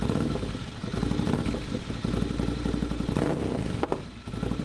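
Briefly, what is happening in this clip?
Ducati Scrambler 803's air-cooled L-twin engine running through an Akrapovic titanium slip-on silencer, idling and being revved repeatedly in short blips.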